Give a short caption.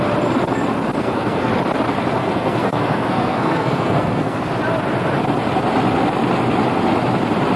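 Engines of a group of motorcycles running steadily as they ride along in a column, mixed with wind on the microphone.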